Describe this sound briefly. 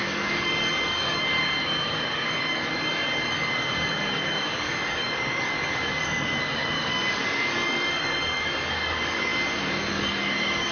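Handheld electric polisher running with a steady whine while its round pad buffs a glass pane to remove stains and scratches.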